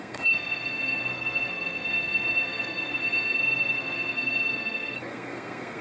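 A PC motherboard's POST speaker gives one long, steady, high-pitched beep of about five seconds, just after a click as the computer is switched on. One long beep is this board's memory error code, caused by an incompatible memory module, and the fans whir faintly underneath.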